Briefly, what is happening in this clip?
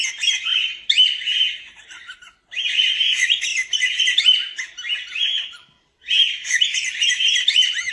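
Pet cockatiels chirping and chattering in bouts of quick high calls.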